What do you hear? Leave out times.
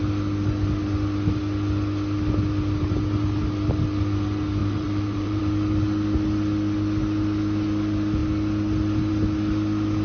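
Outboard motor of a Tracker bass boat running steadily at speed. A few heavy thumps come through.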